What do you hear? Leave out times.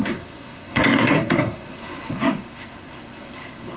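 A spanner working a tight plastic back nut on a toilet fill valve's threaded shank under the cistern: irregular clicks, knocks and short scrapes of metal against plastic.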